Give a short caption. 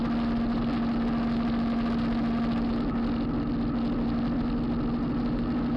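Harley-Davidson V-twin motorcycles cruising at steady highway speed: an even engine drone with a constant hum, mixed with wind and road rush, the throttle held steady.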